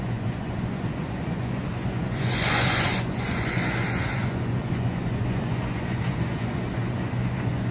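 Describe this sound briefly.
Steady low rumble of a vehicle driving, heard from inside the cab.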